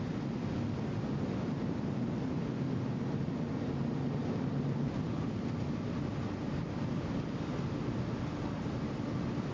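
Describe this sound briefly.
Machinery inside the deck house of the Silver Spade, a Bucyrus-Erie 1950-B stripping shovel, running with a loud, steady, low drone as the deck swings.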